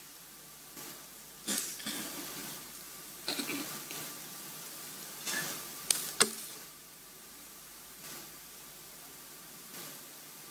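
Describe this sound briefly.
Papers being handled at a table crowded with microphones: a series of short rustles and knocks.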